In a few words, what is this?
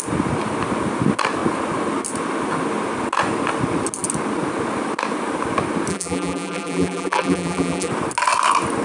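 marbles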